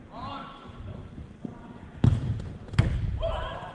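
Two loud thuds of an indoor soccer ball being struck, about three-quarters of a second apart, each leaving a short low rumble in the hall, with players shouting around them.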